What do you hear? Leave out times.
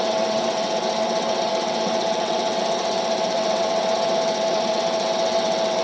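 Steady mechanical whirr of a film projector running, with a constant tone and hiss underneath.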